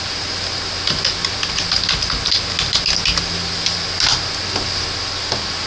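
Computer keyboard typing: a quick run of keystrokes, then one louder click about three and a half seconds in, over a steady low hum and a faint high whine.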